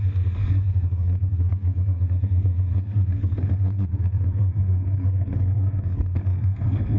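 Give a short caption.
Steady, loud low rumble of a bicycle riding over city pavement, picked up by a seat-post-mounted GoPro Hero 2.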